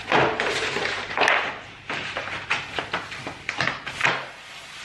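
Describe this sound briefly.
Cardboard box and protective paper being handled while unpacking a wooden picture frame: rustling and scraping with sharp knocks.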